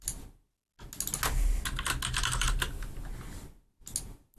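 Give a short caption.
Computer keyboard typing in short bursts of keystrokes.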